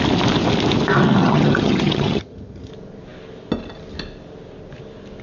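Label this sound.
cooking food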